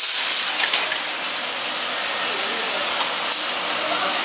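Pneumatic steel-tube cutting machine running with a steady hissing noise, and a louder burst of hiss about a quarter of half a second in.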